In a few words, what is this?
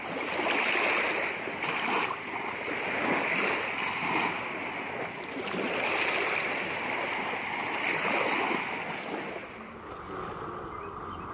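waves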